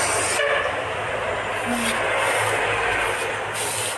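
A steady rushing background noise with a low hum running under it.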